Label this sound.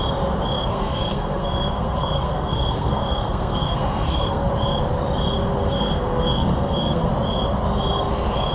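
cricket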